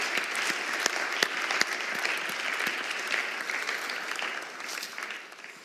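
Applause: many people clapping hands together, which tails off and dies away near the end.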